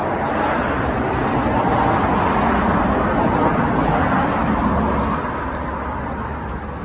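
A road vehicle driving past, its tyre and engine noise swelling up over a couple of seconds, then fading away.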